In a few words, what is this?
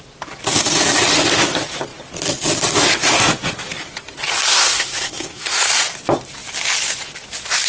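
floral foam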